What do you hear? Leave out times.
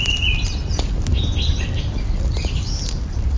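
Birds chirping in short repeated phrases over a steady low rumble, with scattered sharp clicks.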